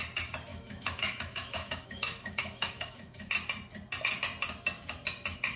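A fork beating egg yolk and mashed anchovies in a glass measuring cup: quick, even clinks of the fork against the glass, about four a second.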